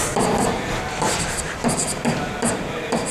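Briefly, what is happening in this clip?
Stylus writing on an interactive whiteboard.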